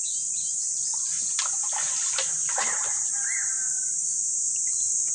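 Water splashing and dripping as a bamboo pole pushes a bamboo raft through shallow swamp water, over a steady high insect buzz. A few short rising-and-falling chirps come through.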